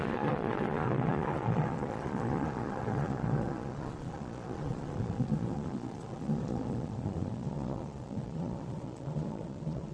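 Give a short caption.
Thunder.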